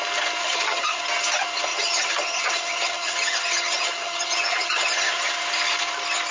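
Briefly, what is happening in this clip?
Upholstery fabric rustling and rubbing as hands spread and smooth it over a foam slab, with scattered small crackles and ticks.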